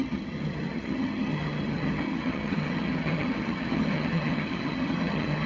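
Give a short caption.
A train passing on the San'yō Main Line, wheels running over the rails.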